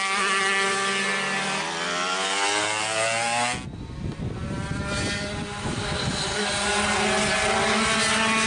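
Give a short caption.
Two-stroke Yamaha F1ZR race motorcycle at full throttle on track, its engine note climbing through the revs and dropping back at each gear change, over and over.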